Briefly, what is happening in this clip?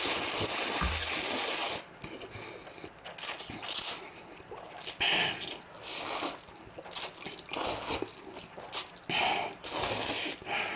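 A man slurping spicy instant ramen noodles in repeated noisy pulls.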